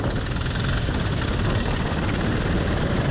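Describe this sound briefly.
Wind buffeting an onboard kart-mounted microphone over a go-kart's engine running at speed on a wet track; a steady, dense noise with no clear engine note standing out.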